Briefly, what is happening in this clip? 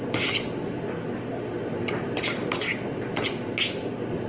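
Forks stirring and lifting noodles in bowls: a scatter of short clicks and scrapes over a steady low hum.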